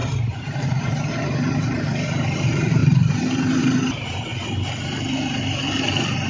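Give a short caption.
Tricycle's motorcycle engine running while under way on the road.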